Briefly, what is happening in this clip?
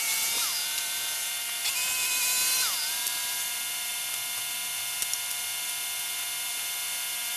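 Norwood LumberPro HD36 portable bandsaw mill running with a steady buzzing hum, its pitch stepping up and down.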